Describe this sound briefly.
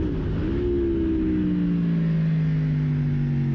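Aprilia Tuono V4 motorcycle's V4 engine under way, heard with wind rushing over a helmet-mounted mic.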